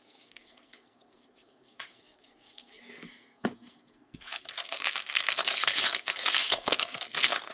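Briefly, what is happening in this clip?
A trading card pack's wrapper torn open and crinkled by hand.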